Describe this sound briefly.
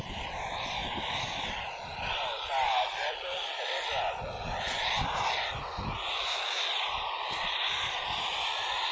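FM receiver static from a Kenwood TH-D72A handheld radio with its squelch open on the SO-50 satellite downlink: a steady hiss.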